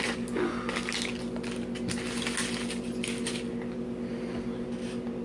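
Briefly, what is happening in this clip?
Small plastic toys and wrappers being handled on a table.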